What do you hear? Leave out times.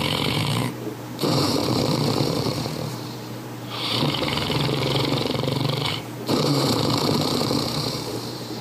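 Saint Bernard snoring in its sleep.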